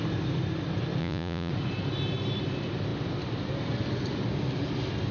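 A car engine idling, heard from inside the cabin as a steady low hum. A faint, short high tone sounds about one and a half seconds in.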